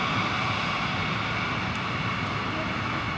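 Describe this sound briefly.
Three GE E60C-2 electric locomotives passing on a coal train, a steady whine of several tones over the rumble of wheels on rail.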